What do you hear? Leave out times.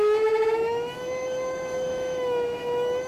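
Electric ducted fan of a Dynam Turbo Jet RC model heard from inside its cockpit, a loud harmonic whine that the owner tried to cure by balancing the fans.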